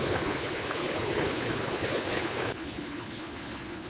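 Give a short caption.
Floodwater rushing in a swollen rain-fed stream, a steady rushing noise.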